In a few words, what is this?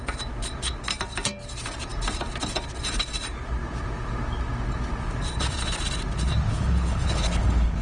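wire brush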